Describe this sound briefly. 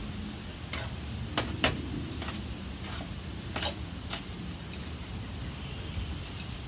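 Two metal forks shredding pulled pork in a stainless steel pan, the tines giving irregular light clicks and scrapes against the metal.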